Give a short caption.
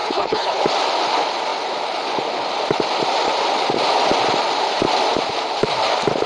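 Roaring whitewater of a steep Class IV–V creek, close to the microphone, with frequent sharp splashes and slaps of water. The sound is played back at double speed.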